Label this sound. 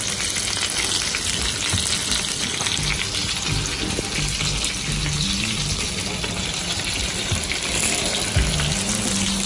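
frying food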